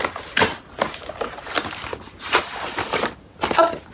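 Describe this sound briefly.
Paper packaging being torn open and rustled by hand as a mailed book is unwrapped: soft crinkling with a few sharp crackles.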